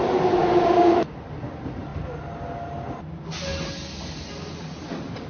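Commuter train moving along a station platform, its running noise carrying a few steady whining tones; the sound cuts off suddenly about a second in. A lower steady train rumble follows, with a burst of hissing noise a little past the middle.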